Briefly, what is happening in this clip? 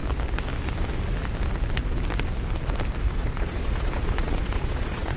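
Steady rain falling on leaves and a wet road, with scattered sharp drop hits close by and a low rumble underneath.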